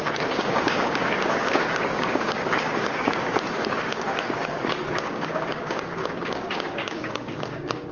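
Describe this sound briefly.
A crowd applauding, many hands clapping at once, with voices mixed in.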